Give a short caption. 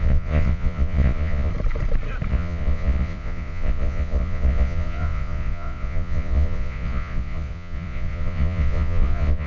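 Mountain bike ridden over a rough dirt and stone trail, heard through a chest-mounted GoPro Hero 3: a steady low rumble of wind and tyres on the ground, with frequent rattling knocks from the bike over bumps.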